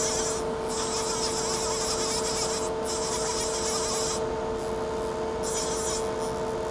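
Nakamura-Tome TW-20MM twin-spindle CNC lathe running under power while the sub spindle's C axis is jogged: a steady hum made of a few fixed pitches over a mechanical noise bed. A high hiss cuts out several times, briefly about half a second in and again about two and a half seconds in, then longer near the end.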